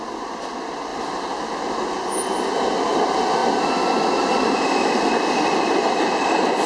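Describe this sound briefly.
Two New York City Subway trains, an R160 Q train and a B train, running through the station on the tracks either side of the platform, their wheels rumbling on the rails.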